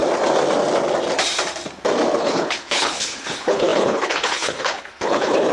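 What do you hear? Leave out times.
Skateboard wheels rolling loudly over a paved floor, broken by several sharp clacks of the board popping and landing.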